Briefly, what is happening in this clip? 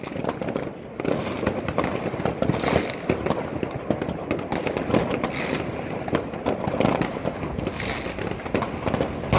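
Many fireworks and firecrackers going off across a town at once: a dense, unbroken crackle of bangs and pops.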